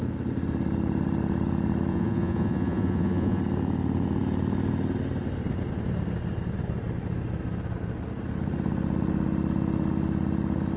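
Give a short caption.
Yamaha Road Star's air-cooled V-twin running through loud pipes at road speed, with wind noise.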